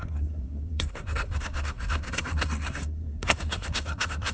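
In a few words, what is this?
scratch-off ticket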